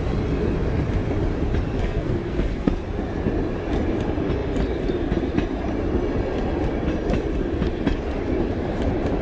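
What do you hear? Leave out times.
EP09 electric locomotive hauling a passenger train departs and passes close by.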